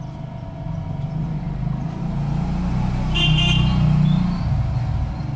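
A road vehicle passing, its low rumble building and then fading, with a short high-pitched horn toot about three and a half seconds in.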